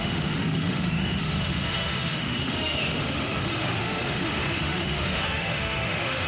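Gas welding torch burning with a steady roar and hiss as the joint of a car's flexible exhaust pipe is brazed.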